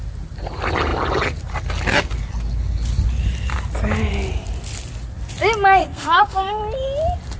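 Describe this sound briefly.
Several short breaths blown hard into a giant water balloon, with children's voices calling out around them.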